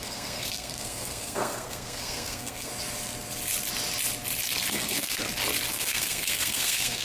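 Paper rustling and crinkling as cards and papers are handled, a run of crisp rustles that grows loudest from about three and a half to six and a half seconds in.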